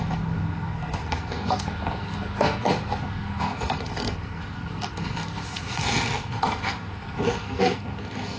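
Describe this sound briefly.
A toy and its packaging being handled: scattered light clicks and taps over a faint low hum.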